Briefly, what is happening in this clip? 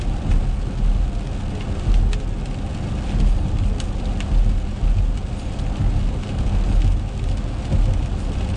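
Car driving on a wet road, heard from inside the cabin: a steady low rumble of tyres and engine, with scattered light taps of raindrops on the windshield.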